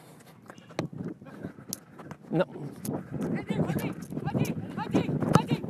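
Footballers' voices calling to each other at a distance across the pitch during play, busier in the second half, with a few sharp knocks of the ball being kicked.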